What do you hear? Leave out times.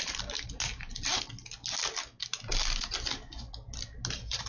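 Foil trading cards being handled: a dry rustling and clicking of card stock sliding against card stock.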